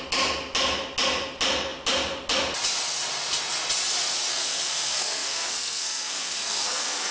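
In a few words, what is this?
hammer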